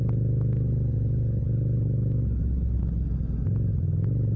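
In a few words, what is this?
motorcycle engine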